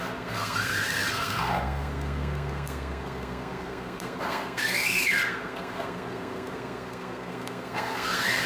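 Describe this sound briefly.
Three strokes of a rubber squeegee dragged through white ink across a 120-mesh screen-printing screen.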